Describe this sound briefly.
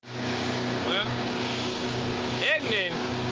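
Powerboat's engine running steadily at cruising speed, with loud wind and water rush over the hull heard from the helm.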